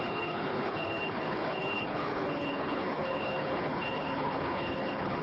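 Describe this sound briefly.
Mobile harbour crane running loud and steady while it works, its machinery tones wavering slowly up and down in pitch.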